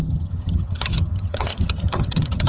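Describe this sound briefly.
PVC pipe sleeves being worked by hand, end fitted to end: a run of plastic clicks, creaks and scrapes.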